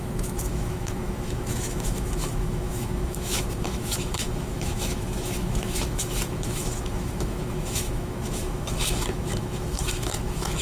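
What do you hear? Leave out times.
Basketball trading cards being handled: cards slid, flipped and sorted.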